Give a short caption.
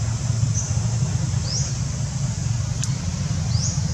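Outdoor ambience: a steady low rumble under a constant high-pitched hiss.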